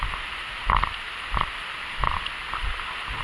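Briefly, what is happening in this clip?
Footsteps of a person walking on a concrete-slab road, picked up by a body-worn camera.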